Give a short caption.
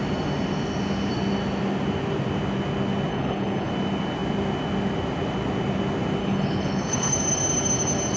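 W7 series Shinkansen train rolling slowly alongside the platform and coming to a stop, with a steady low hum.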